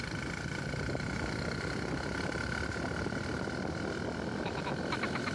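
Motorcycle moving at road speed: steady engine noise under wind rushing over the microphone. A rapid pulsing higher sound joins near the end.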